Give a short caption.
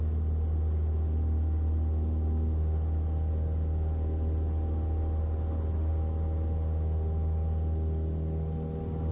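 Cessna 172S's four-cylinder Lycoming IO-360 engine and propeller, heard from inside the cabin.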